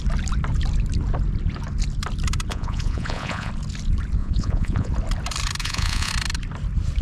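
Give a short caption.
Wind and water noise on a fishing kayak: a steady low hum under scattered knocks, with several short bursts of hiss.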